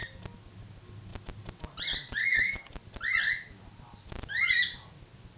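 Young cats mewing in short, high-pitched calls, mostly in pairs, during a play fight, over a low steady hum.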